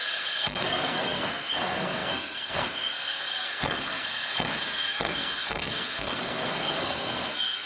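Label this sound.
jet engine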